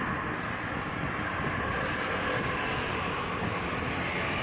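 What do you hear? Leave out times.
Steady rushing wind noise on the microphone of a moving bicycle, mixed with road traffic.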